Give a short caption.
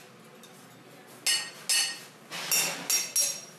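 Steel moulding flasks and mould parts knocked and set down against each other on a foundry sand bench.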